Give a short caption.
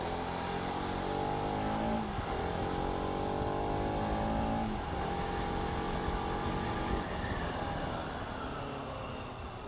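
Bajaj Pulsar RS200's single-cylinder engine pulling through city traffic.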